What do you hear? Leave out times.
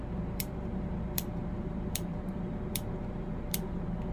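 Uberti 1875 Outlaw single-action revolver clicking as its cylinder is turned through the chambers while the gun is checked to be unloaded.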